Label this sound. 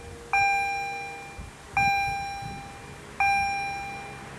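level crossing bell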